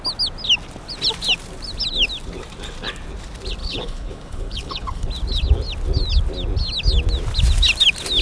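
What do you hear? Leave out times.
A flock of chickens foraging.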